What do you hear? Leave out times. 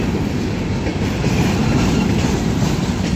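Manifest freight train's cars rolling past.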